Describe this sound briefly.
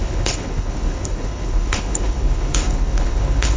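Flush side cutters snipping the extra analog pins off a DVI connector.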